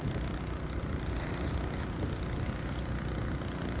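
Steady, loud low rumble of a running engine-driven water pump, with the hiss of a fire hose stream spraying water onto a burning structure.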